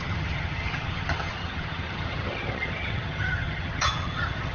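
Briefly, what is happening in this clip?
Outdoor ambience of birds calling, including crow-like caws, over a low wind rumble on the microphone.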